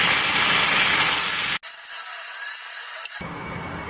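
Dosa batter sizzling on a hot cast-iron tawa as a ladle spreads it round, a steady hiss with a light rubbing scrape. The sound breaks off abruptly a little under two seconds in, and a fainter hiss follows.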